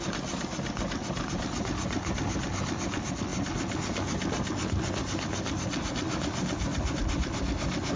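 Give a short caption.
Several vintage live-steam toy engines, a Carette and Schoenner vertical-boiler engines, running together: a steady, rapid, even ticking of their pistons and cranks under a hiss of escaping steam.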